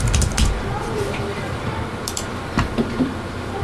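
Computer keyboard keystrokes: a quick run of taps in the first half second, then a few scattered single clicks.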